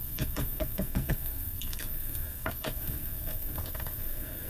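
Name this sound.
ink pad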